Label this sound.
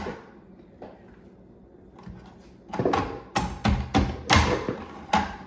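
French fry cutter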